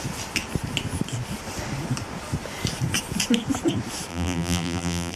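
Pug puppies scrambling on a soft blanket and being handled, with snuffling breaths, rustling and many small scattered clicks.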